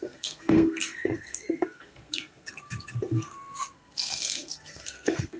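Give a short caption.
Close-miked chewing and wet mouth sounds of a man eating boiled egg and rice.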